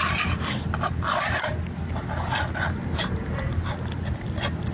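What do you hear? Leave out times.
Polish Lowland Sheepdog puppy eating from a stainless steel bowl with a rubber chew toy in it: irregular licking and chewing, the toy and muzzle rubbing and scraping on the metal, with frequent sharp clinks of the bowl and a few longer scraping stretches.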